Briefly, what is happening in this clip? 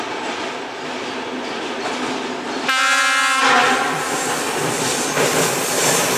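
A diesel-hauled passenger train passing.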